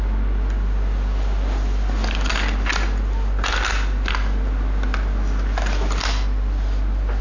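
Sharp plastic clicks of a cassette tape being handled and loaded into a portable cassette player, about half a dozen scattered clicks, the last one a couple of seconds after the rest. A steady low hum runs underneath.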